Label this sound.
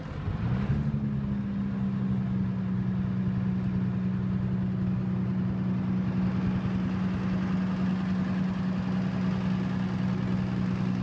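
diesel generator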